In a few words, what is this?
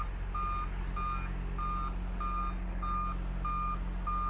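backup alarm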